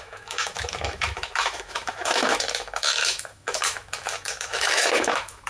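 Clear plastic packaging crinkling and crackling in the hands, with small clicks, as the accessory parts are worked out of it.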